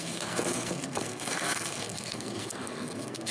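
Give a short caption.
Small cup of liquid silicone rubber being mixed with catalyst by hand: a small stick scraping and tapping in the cup, with scattered sharp clicks and rustling.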